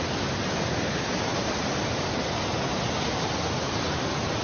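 A huge waterfall's falling water, a steady, even rush with no breaks.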